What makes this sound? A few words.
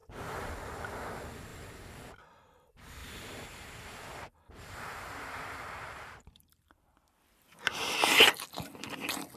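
pouring liquid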